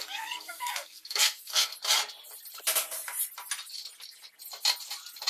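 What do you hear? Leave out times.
Irregular scraping strokes of a steel trowel and a wooden straightedge over a wet sand-cement mortar floor bed, with metallic clinks from the trowel.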